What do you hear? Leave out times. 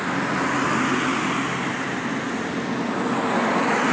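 Road traffic: two cars passing one after the other, their tyre and engine noise swelling and fading over a steady background hum.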